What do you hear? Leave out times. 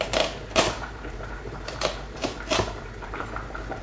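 Knife chopping an onion on a plastic cutting board: sharp, irregular knocks of the blade against the board, some in quick runs, over a steady low hum.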